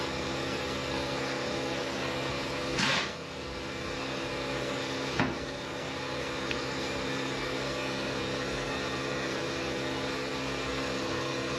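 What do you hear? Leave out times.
Steady mechanical hum of a running motor.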